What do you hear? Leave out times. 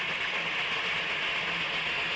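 Reading & Northern 425, a Baldwin steam locomotive, passing at close range with its train: a steady, loud rushing noise.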